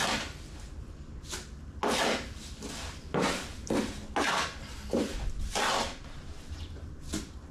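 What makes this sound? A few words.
cement mixing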